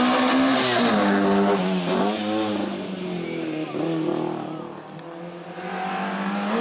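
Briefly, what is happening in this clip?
Hatchback race car's engine revving up and dropping back over and over as it is driven through a cone slalom.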